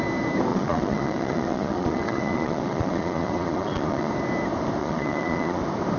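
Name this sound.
reversing alarm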